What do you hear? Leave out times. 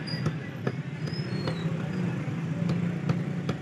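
A cleaver and knife knock irregularly on a wooden stump chopping block as a fish is cut on it, over a steady low hum.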